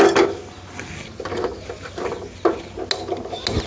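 A small metal pan clanks and rings as it is set on a gas stove's burner grate, followed by a few sharp clicks and knocks of handling near the end.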